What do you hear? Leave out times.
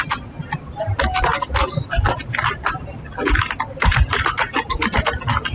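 Typing on a computer keyboard: a few scattered key clicks.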